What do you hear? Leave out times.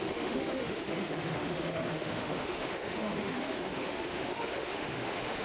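Flowing water rushing steadily, as at a stream or waterfall.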